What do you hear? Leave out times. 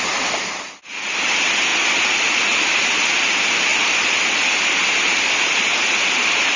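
Waterfall close by: a loud, steady rush of falling water.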